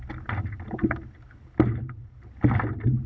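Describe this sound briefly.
Stand-up paddleboard paddle strokes splashing in the water.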